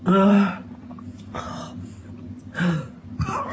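A man gagging at the smell of a dirty nappy: one loud retch about half a second in, then a few fainter gasps and heaves.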